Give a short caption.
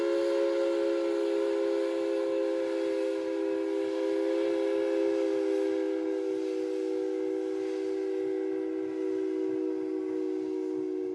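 Narrow-gauge steam locomotive's chime whistle blowing one long, steady chord.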